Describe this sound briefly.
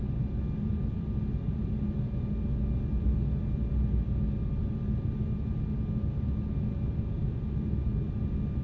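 Steady cabin noise inside a jet airliner on approach to land: a low rumble of engines and airflow over the wing, with a faint steady whine on top.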